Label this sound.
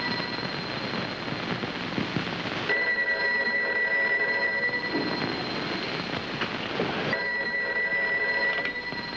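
telephone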